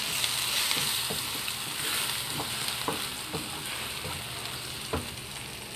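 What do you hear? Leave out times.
Eggs sizzling in hot oil in a nonstick frying pan while a wooden spatula breaks them up and stirs them, with scraping and light taps against the pan.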